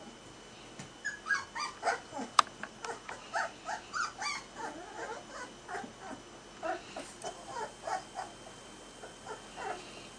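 Four-week-old smooth-faced Pyrenean Shepherd puppies whimpering and squeaking in a rapid string of short, high calls. The calls start a second or so in and thin out near the end, with one sharp click among them.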